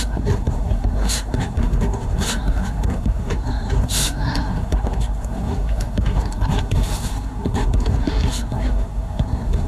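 Pen writing by hand on grid paper: faint, irregular scratching strokes over a low steady room hum.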